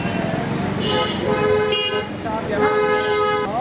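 Car horn honking in street traffic: two held honks, the first starting about a second in and lasting about a second, the second shorter, near the end.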